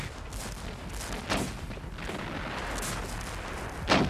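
Battle gunfire and artillery shots: a sharp report about one and a half seconds in and two louder ones near the end, over a steady low rumble.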